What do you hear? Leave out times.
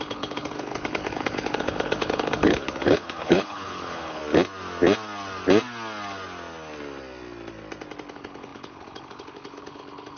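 2001 Honda CR125R's single-cylinder two-stroke engine running after a new top-end rebuild with a Wiseco piston, being revved.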